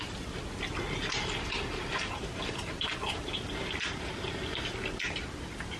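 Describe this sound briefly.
A person eating seafood-boil food, corn on the cob among it, close to the microphone.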